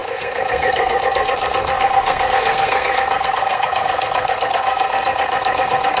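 Homemade 3D-printed Newman motor running on its own commutator: a faint steady hum with a fast, even pulsing as the magnet rotor spins and the brushes switch the coil, growing slightly louder about half a second in.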